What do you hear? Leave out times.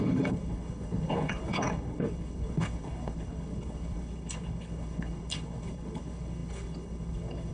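Cutlery clinking and tapping against a plate during a meal, in scattered single clicks.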